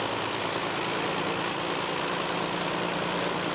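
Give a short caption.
Avro Lancaster bomber's Rolls-Royce Merlin V12 engine catching on start-up.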